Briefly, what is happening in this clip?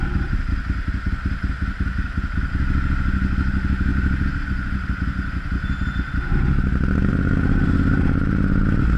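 Ducati Monster 796's air-cooled L-twin engine running steadily under way.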